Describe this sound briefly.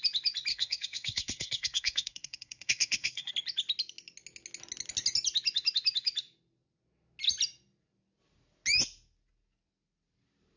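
Lovebird ngekek: long bouts of fast, high, rattling chatter, three of them, with a few short single calls and quiet gaps in between.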